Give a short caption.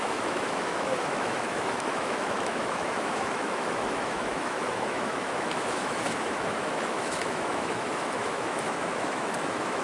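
Shallow river water rushing steadily over stones.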